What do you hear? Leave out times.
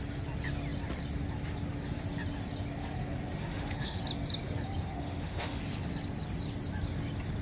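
Open-air ambience with small birds chirping in quick repeated series, over a steady background hiss and a faint constant hum.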